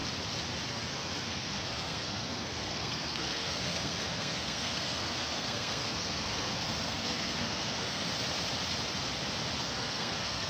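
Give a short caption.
Mountain waterfall cascading over rocks: a steady rush of water.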